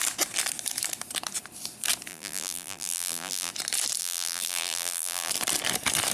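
Foil wrapper of a trading-card pack crinkling and crackling as it is handled, then pulled open in a continuous rip of about three and a half seconds that stops sharply near the end.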